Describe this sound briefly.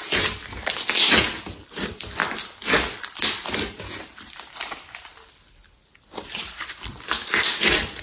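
Hands kneading, squeezing and pressing out a large lump of glossy slime mixed with clay: sticky clicking and crackling that comes in bursts, with short pauses between handfuls.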